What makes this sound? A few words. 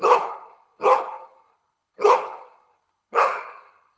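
cat, dog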